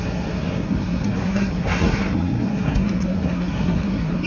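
Sawmill head-rig machinery running, a steady, loud low drone heard from the sawyer's cab, with a brief swell of noise about two seconds in. Two short high beeps near the end.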